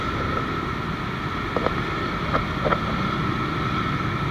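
Busy street traffic: a stream of motorbikes and scooters running past, with wind rumbling on the microphone and a few short faint blips about two to three seconds in.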